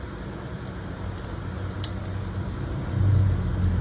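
Two light plastic clicks from the parts of a headband magnifier being handled, over a low steady rumble that grows louder about three seconds in.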